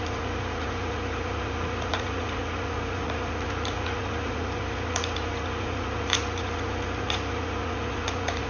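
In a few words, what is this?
wrapping paper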